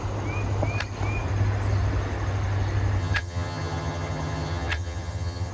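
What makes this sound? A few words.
stone knapping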